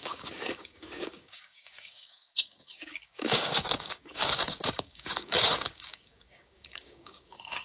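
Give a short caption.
Close-miked crunching and chewing of freezer and humidifier frost, in irregular runs of crisp crunches with short pauses between mouthfuls.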